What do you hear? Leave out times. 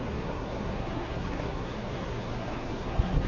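Steady rushing noise of commercial air movers (floor drying fans) running to dry out water damage.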